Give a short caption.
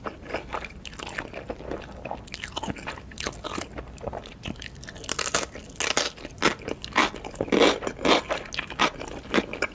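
Close-miked ASMR mouth sounds of a person eating spicy instant noodles.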